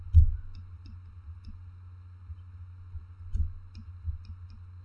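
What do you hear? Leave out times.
Scattered light clicks and taps of a pen stylus on a drawing tablet as a structure is drawn.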